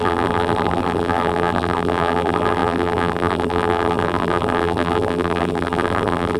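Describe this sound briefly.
Steady machine hum.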